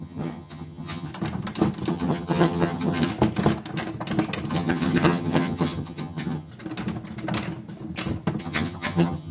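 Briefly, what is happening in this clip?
Toy Miele W1 washing machine turning its drum during a rinse: a steady motor hum under a dense, rapid rattle of clicks.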